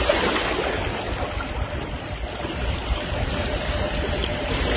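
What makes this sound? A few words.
sea waves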